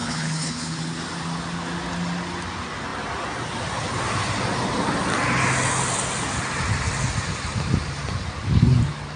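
Outdoor road-traffic noise with a steady low hum, swelling as a vehicle passes about midway. It is followed by low rumbling and a thump and a sharp knock on the microphone near the end.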